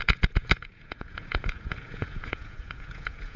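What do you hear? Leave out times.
Giant mountain bike ridden fast down a rough dirt and gravel trail: the bike rattles and clatters over bumps and stones, over a steady rush of tyre and wind noise.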